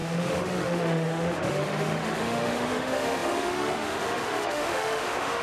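2007 Jaguar XK's 4.2-litre V8, breathing through a K&N intake and Magnaflow exhaust, running hard under load on a chassis dyno; its pitch holds steady for about two seconds, then climbs gradually as the revs rise.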